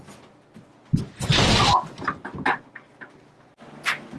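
Small wooden cupboard door being handled: a sharp knock at the start, a louder scraping rustle about a second in, then a few light clicks.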